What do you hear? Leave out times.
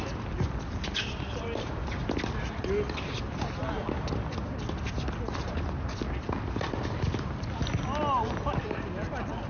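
Tennis balls struck by rackets and bouncing on a hard court during doubles rallies: sharp pops at irregular intervals.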